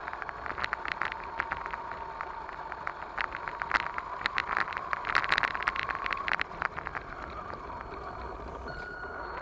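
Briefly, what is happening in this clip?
A 1/10-scale RC monster truck driving on dirt, heard from a camera mounted on the truck: a steady motor whine under dense rattling and clicking from the chassis and the rough ground.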